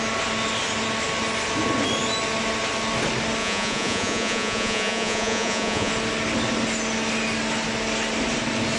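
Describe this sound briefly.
A large hydraulic cardboard baler and its power unit running, a steady machine hum and whine over a broad rushing noise.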